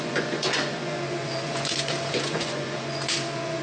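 Hitachi hydraulic excavator's diesel engine running steadily as the machine swings and works its boom. Several sharp knocks and clacks come about a second apart over the engine hum.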